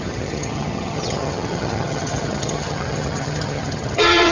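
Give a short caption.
Road traffic on a wet street.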